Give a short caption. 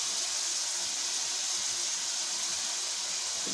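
Sliced onions frying in hot oil in a karahi, a steady sizzling hiss.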